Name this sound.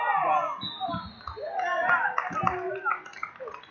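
crowd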